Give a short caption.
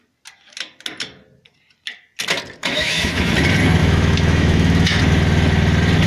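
A few light clicks and knocks.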